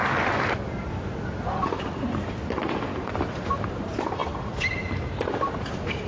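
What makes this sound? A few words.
crowd applause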